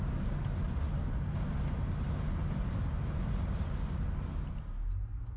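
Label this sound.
car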